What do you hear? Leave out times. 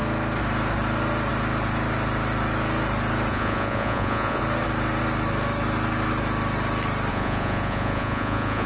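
Huskee 35-ton log splitter's small gas engine running steadily, with a few sharp single knocks from the ash blocks as they are worked on the splitter.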